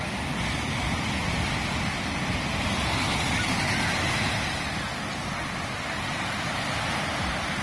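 Baltic Sea surf: small waves breaking and washing up a sandy beach in a steady hiss, swelling slightly a little past the middle, with wind rumbling on the microphone.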